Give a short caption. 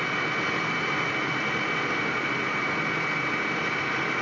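A fire engine's engine running steadily, pumping water to the hose lines. It makes an unchanging engine drone with a thin steady whine above it.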